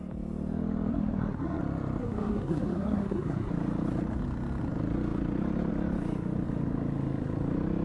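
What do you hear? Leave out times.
Dirt bike engine running steadily while riding up a rocky trail, its pitch wavering with the throttle.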